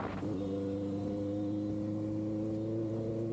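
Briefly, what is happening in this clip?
Benelli 600i inline-four engine and exhaust running steadily at moderate revs, its pitch slowly rising and falling and dropping in steps several times. A few short sharp clicks stand out above it.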